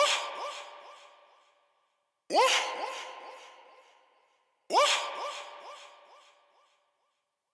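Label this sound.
delay effect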